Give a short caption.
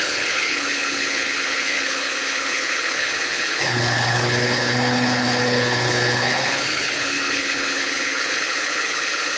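CNC-converted Grizzly G0704 milling machine running its spindle at about 2100 RPM while an end mill takes light, narrow passes (0.029 in width of cut at 52 in/min) in aluminum: a steady machine whine.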